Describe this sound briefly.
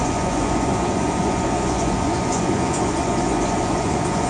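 Steady running of aquarium equipment, air pump and water filtration, heard as a constant hum with several steady tones over an even wash of noise.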